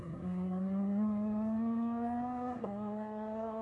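Renault Clio rally car's engine accelerating hard past on a stage, its pitch climbing steadily, then dropping slightly with a short break near three seconds in, as at an upshift.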